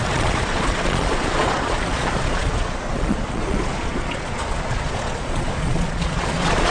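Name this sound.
wind and water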